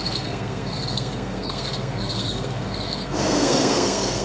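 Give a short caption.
About six faint high chirps, evenly spaced, with a steady low hum of the sound system beneath.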